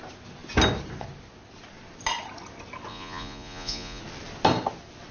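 Kitchen handling sounds: a few separate knocks and clinks as a cupboard and dishes are handled, the loudest about a second in, another about two seconds later and one more near the end.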